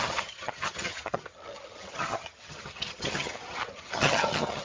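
Split firewood knocking and clattering as pieces are lifted out of a canvas log carrier and stacked by hand beside a wood stove, with rustling between the knocks.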